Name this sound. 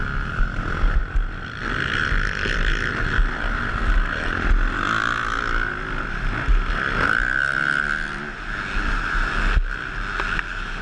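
dirt bike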